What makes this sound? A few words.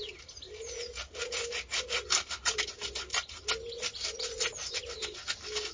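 hand sanding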